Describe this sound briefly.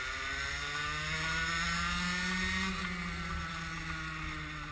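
Onboard sound of a racing kart's single-cylinder engine lapping a circuit, revs climbing and dropping several times through the corners.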